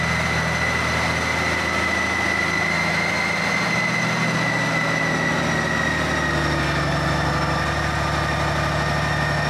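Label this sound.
motorcycle engine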